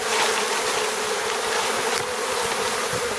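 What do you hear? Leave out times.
A large wild honeybee colony buzzing in a dense, steady hum as the bees are brushed off their comb.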